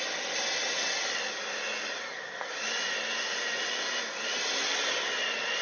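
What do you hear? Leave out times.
Electric mixer running continuously while beating a thick cream cheese and whipped cream pie filling. The motor whine wavers as the load on the beaters changes.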